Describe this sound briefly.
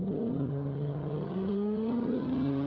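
Ferrari 458 Speciale's naturally aspirated V8 through a loud full custom exhaust, heard inside the cabin: idling.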